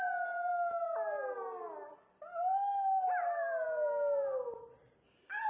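Puppy howling in long, falling notes. One howl trails off about two seconds in, a second starts just after it and fades out about four and a half seconds in, and a third begins near the end.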